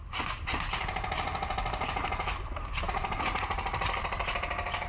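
Airsoft electric rifle firing on full auto: a rapid, steady rattle of shots over the whine of its motor and gearbox. A couple of single shots come first, and from about a second in the fire runs on without a break.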